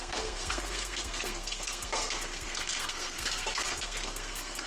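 A purple plastic spoon scooping seafood out of a large aluminium stockpot of seafood boil: uneven knocks and scrapes against the pot over a steady hiss.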